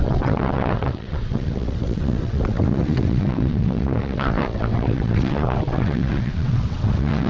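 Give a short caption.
Wind buffeting the camera microphone: a loud rumble with irregular gusts.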